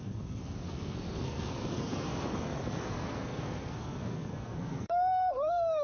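Surf washing over a rocky shoreline, with wind on the microphone. About five seconds in, the surf noise cuts out abruptly and a loud, high pitched tone holds, dips sharply, then swells and falls away for about a second.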